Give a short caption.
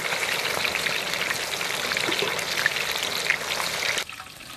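Whole chicken sizzling and crackling in hot oil.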